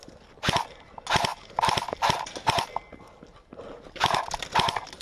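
Footsteps crunching on grass and dirt at a walking pace, about two a second, five steps then a short pause and two more. Faint scattered clicks of distant airsoft gunfire underneath.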